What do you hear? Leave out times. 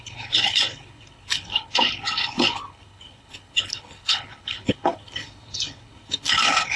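A steel spoon scraping the red flesh out of watermelon rinds, with irregular short scrapes and clinks against the rind and the steel pot.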